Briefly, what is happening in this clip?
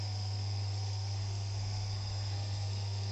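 Home-built CNC vertical mill running a finishing pass on an aluminium engine case under coolant spray: a steady low hum with an even high-pitched whine above it.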